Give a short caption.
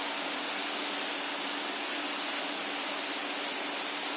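PET bottle label separator and its feed conveyor running: a steady mechanical rush with a constant hum.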